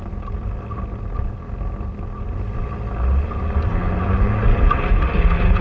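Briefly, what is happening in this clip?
Small electric motor of a self-propelled LGB garden-railway wagon whining as it runs, with its wheels rumbling on the track.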